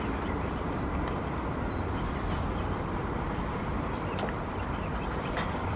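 Steady low rumble of distant road traffic, with a couple of faint ticks late on.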